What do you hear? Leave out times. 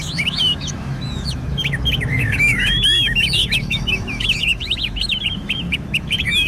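Orange-headed thrushes singing over one another in a dense, almost unbroken stream of quick, varied whistled phrases, with only brief pauses.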